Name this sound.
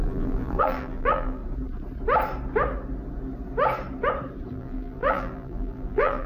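dog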